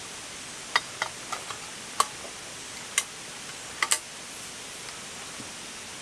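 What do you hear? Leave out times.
Scattered sharp clicks and knocks as camping gear is handled and a long tarp pole is pulled out of the back of a small car, over a steady high hiss.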